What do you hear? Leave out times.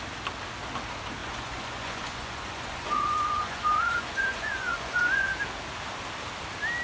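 Steady rain falling.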